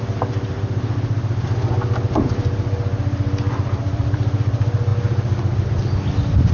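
Steady low motor hum, with one sharp crack about two seconds in while a dog gnaws a raw meaty bone.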